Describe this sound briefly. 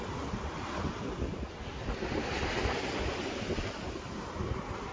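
Small ocean waves breaking and washing against a rocky shore of boulders.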